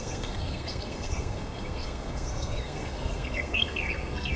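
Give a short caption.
Scattered short bird chirps over a faint, steady background rumble of forest ambience.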